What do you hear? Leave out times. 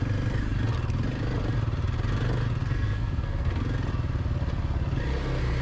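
Kawasaki KLX230's air-cooled single-cylinder four-stroke engine running at a steady level at trail speed, heard from the rider's own bike.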